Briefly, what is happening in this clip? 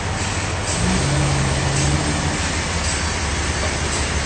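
Sawmill machinery running steadily.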